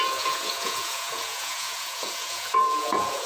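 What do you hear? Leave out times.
Chicken, onion and tomato with ginger-garlic paste sizzling as they fry in a metal pot, stirred with a wooden spoon.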